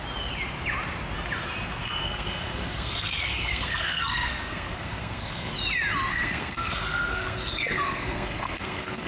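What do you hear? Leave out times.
A young macaque crying in a string of short, high squeals that fall in pitch.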